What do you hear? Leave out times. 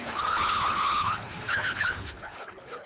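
A car's engine revs up as it approaches.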